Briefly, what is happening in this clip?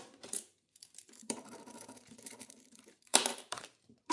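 Desk-top handling of a ballot box and paper: a series of sharp knocks with scratchy rustling between them, as the box's lid is worked and shut.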